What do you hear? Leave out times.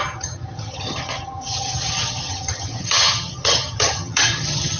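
Glass bowls clinking as they are handled.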